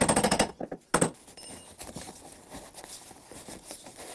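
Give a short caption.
A small hammer rapidly tapping a brass punch against the plastic lock ring of a fuel pump module, driving the ring counterclockwise to loosen it from the plastic fuel tank. The strikes come in quick bursts of many sharp taps, about ten bursts with short pauses between them.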